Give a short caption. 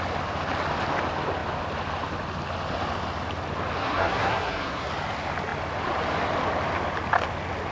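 Wind and small waves washing against a stone seawall.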